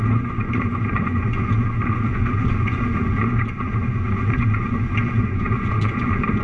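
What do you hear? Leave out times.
Narrow-gauge (1,067 mm) train running steadily along the track, a continuous mechanical drone with faint scattered clicks.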